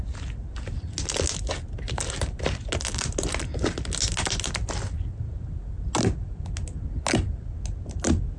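Handmade jiggly milky-clear slime being stretched, squeezed and pressed by hand, giving off rapid clicks and pops. A dense flurry of clicks comes from about one to five seconds in, followed by three separate louder pops about a second apart.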